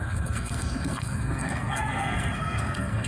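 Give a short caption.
Chickens clucking.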